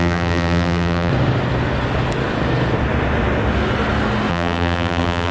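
Jet engines of a Boeing 737 airliner rolling along the ground: a steady rushing noise over a low hum, growing louder near the end.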